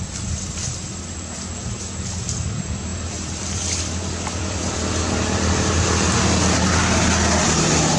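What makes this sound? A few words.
vehicle engine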